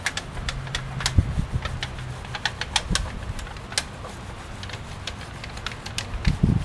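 Stainless steel leading-edge tape being pressed and worked by hand over the edge of an Ivoprop propeller blade, giving irregular sharp clicks and ticks, a few each second. A low steady hum runs underneath.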